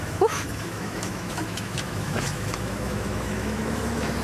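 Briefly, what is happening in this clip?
Safari game-drive vehicle's engine running at low speed as it drives off-road through grass.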